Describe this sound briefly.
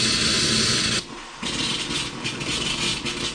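Bathroom sink faucet running hot water to purge air from the lines of a newly installed water heater.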